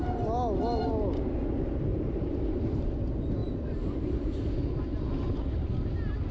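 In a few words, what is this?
wind noise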